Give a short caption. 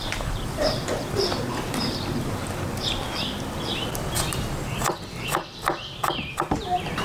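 Metal skewers clicking and clinking as raw lamb is worked onto them, in irregular clusters of sharp clicks with a short metallic ring now and then.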